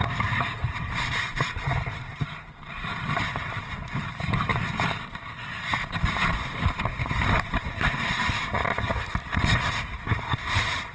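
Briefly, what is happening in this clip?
Rubbing, scuffing and knocking against a GoPro HD2 mounted on a border terrier's back as the dog moves about: irregular rumbling scrapes with frequent sharp clicks.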